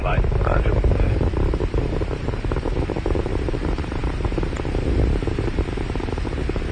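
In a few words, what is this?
rocket engine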